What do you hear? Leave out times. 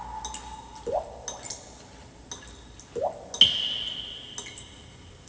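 Water drops plinking irregularly at varied pitches, each with a quick upward 'bloop' as it lands, played back through a hi-fi system's loudspeakers.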